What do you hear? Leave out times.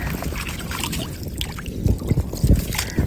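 Water splashing and net mesh rustling as a cylindrical net fish trap is handled and shaken out in shallow sea water.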